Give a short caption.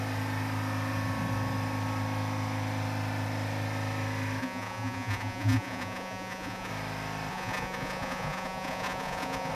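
Undercoat spray gun hissing as underseal is sprayed onto a vehicle's underside, over a steady mechanical hum.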